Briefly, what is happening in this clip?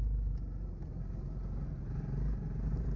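Honda Super Cub C125's single-cylinder four-stroke engine running as it rides a dirt forest trail on knobby tyres.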